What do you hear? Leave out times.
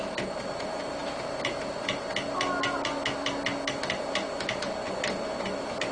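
Floppy-drive stepper motors of a homemade CNC pen plotter ticking in quick, uneven runs of clicks as they step the pen through its lettering, over a faint steady hum.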